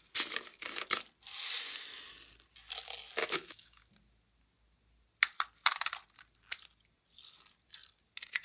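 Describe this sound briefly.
Hands squeezing and stretching thick slime, with many small sharp clicks.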